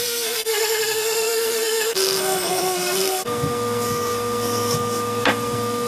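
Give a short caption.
Dremel rotary tool whining at high speed as it works an ornate brass lamp part, its pitch wavering as it bears on the metal.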